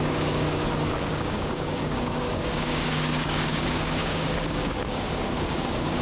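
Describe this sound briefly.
Jet boat under way: its engine runs with a steady drone over the rush of water and wind on the microphone.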